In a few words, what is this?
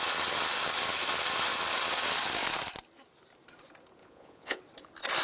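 cordless ratchet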